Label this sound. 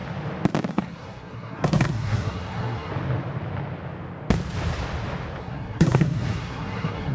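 fireworks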